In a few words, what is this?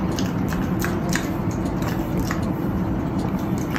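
dog mouth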